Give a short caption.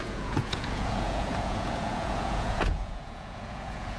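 Car running, a steady low rumble with three short knocks.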